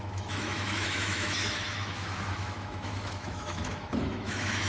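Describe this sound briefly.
Automatic sachet water filling and sealing machine running: a steady low hum under a hissing mechanical noise.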